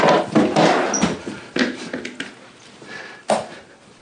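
Chicken being pounded on the kitchen counter: some clattering handling first, then a sharp knock about three and a half seconds in and a louder, harder whack near the end.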